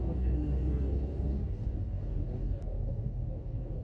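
Taxi car running along a wet road, heard from inside the cabin: a steady low engine and road rumble.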